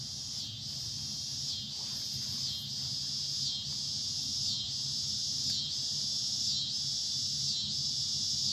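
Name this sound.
insect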